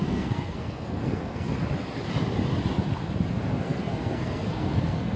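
Small Caspian Sea waves breaking and washing up a sandy shore in a steady surf wash, with wind buffeting the microphone.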